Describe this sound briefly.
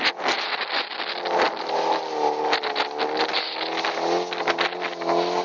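Nissan 240SX (S13) coupe's SR20DET engine held at high, steady revs during a burnout, with the hiss of the spinning rear tyres.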